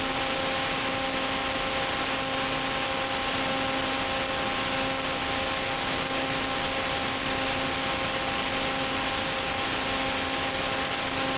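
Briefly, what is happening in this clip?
A steady electrical hum with a row of overtones over an even hiss. It does not change at all, which fits noise on the audio channel of an analog FPV video link rather than the motors heard through a microphone.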